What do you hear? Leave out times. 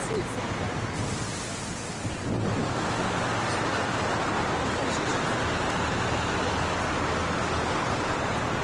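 Street traffic and a bus engine running, heard from a moving city tour bus.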